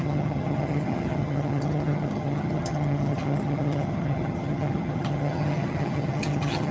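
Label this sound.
train interior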